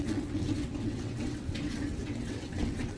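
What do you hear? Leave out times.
Steady heavy rain falling in a thunderstorm, a dense patter of drops.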